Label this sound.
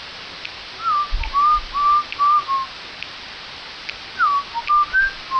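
whistling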